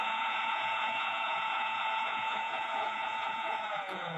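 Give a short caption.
Electric mixer grinder running steadily as it blends chunks of ash gourd into juice, a constant motor whine.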